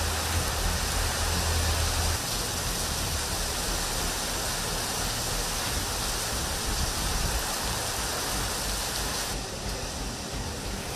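Heavy hurricane downpour with wind: an even, steady hiss of rain. A low rumble stops about one and a half seconds in, and the hiss thins near the end.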